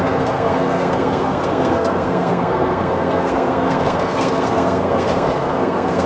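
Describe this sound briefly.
Express passenger boat's engines droning steadily while underway, a constant low hum with a few faint clicks.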